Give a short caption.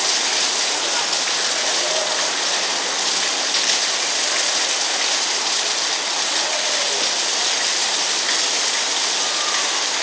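A steady, even hiss of outdoor background noise, strongest in the high range, with no clear calls or tones standing out.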